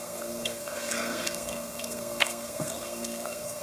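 A person quietly chewing food with the mouth closed: faint, scattered small clicks of the mouth, one a little sharper about two and a half seconds in. A faint steady hum runs underneath.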